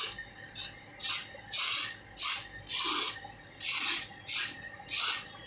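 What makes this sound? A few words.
spray paint can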